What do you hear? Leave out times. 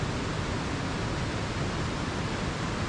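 Loud, steady rush of falling water from Niagara Falls, its tone shifting abruptly a few times.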